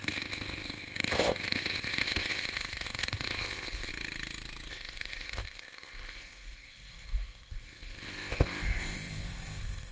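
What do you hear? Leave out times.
Honda Tornado single-cylinder dirt bike engine revving hard under load as the bike struggles, stuck, on a muddy climb.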